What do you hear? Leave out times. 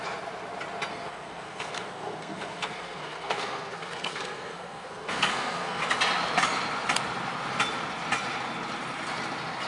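Freight train wagons rolling past on the track.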